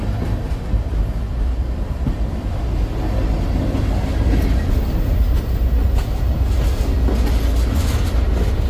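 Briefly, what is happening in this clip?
Freight train rolling past close by: steel wheels of tank cars and covered hoppers clacking over the rail with a steady, heavy low rumble and sharp clicks now and then.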